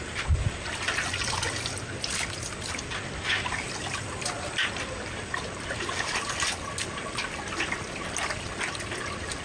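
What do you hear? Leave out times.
Water trickling and splashing steadily, broken by many short knocks and clinks.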